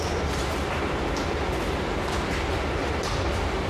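A football being kicked and knocking on a concrete floor and a door, with a sharp knock right at the start and several lighter knocks after, over a steady low rumble.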